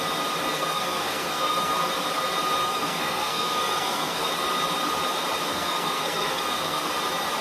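Dell PowerEdge C6320 server's cooling fans running steadily: an even rush of air with a thin, steady high whine over it.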